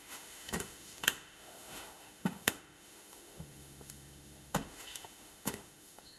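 Hand oil pump being worked to push oil into a hermetic compressor's sump: about six sharp, irregular clacks and knocks, the loudest about a second in. A low steady hum comes in for about a second near three and a half seconds in.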